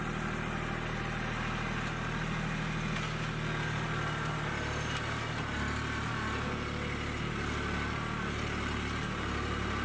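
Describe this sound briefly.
Kubota B2261 compact tractor's three-cylinder diesel engine running steadily while working in the mud.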